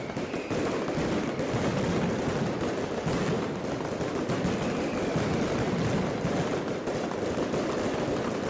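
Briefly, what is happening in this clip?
Fireworks going off in a dense, continuous crackle of bangs.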